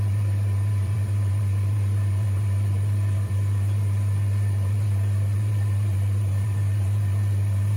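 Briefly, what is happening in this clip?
Beko washing machine giving a steady, even low hum while its drum stays still, with no changes or breaks.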